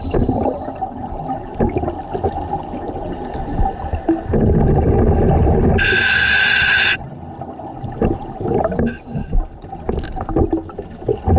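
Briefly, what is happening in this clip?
Scuba diver breathing underwater through a regulator.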